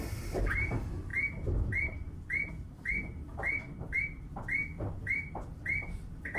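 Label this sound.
crossing bell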